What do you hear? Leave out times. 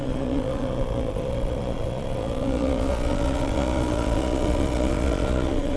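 Motorcycle engine pulling hard and rising in pitch.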